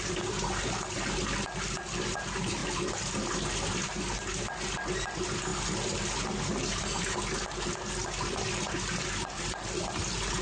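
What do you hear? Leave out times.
White plastic scoop stirring and scraping a soft carp-bait dough round a stainless steel bowl, over a steady rushing noise.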